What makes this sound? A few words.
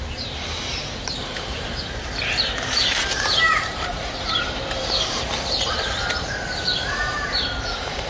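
bird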